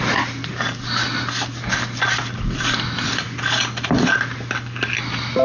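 Handling noise of a Mag-Lite flashlight head being unscrewed and taken apart: faint rubbing and small clicks of its metal parts, with a sharper click about four seconds in. Near the end a clear ringing note made of several pitches starts and slowly fades.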